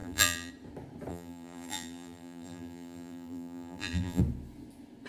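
Metal spoons and forks clinking against ceramic bowls and plates as people eat: a handful of separate clinks, with a duller knock a little after three and a half seconds in.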